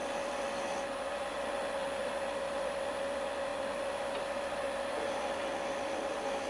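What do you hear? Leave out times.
Electric wood lathe running, its motor giving a steady, even whine.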